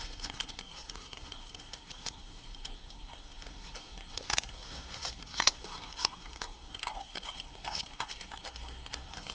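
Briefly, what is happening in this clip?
A Cairn terrier chewing raw chicken thighs on the bone, with irregular wet crunches as the bone breaks.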